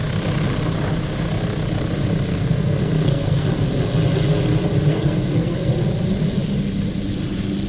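Hughes 500 helicopter hovering low and then flying off, a steady rapid rotor beat over the engine's drone. A thin high whine bends up and down about six seconds in.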